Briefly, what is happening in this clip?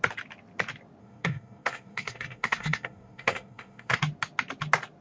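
Typing on a Compaq computer keyboard.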